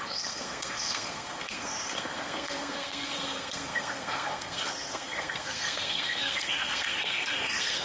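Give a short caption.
Birds chirping intermittently over a faint outdoor background.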